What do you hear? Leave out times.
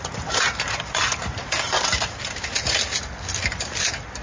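Armoured sparring: weapons knocking against a wooden shield and clanking on plate armour.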